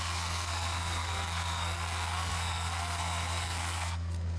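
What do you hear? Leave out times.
Worx 40-volt cordless chainsaw cutting into a poplar trunk.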